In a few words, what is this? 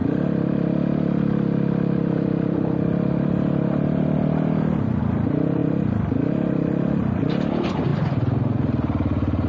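dirt bike engine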